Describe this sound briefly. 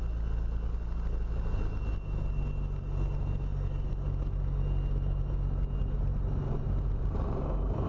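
Light single-engine plane's piston engine and propeller heard from inside the cockpit at low power on the ground.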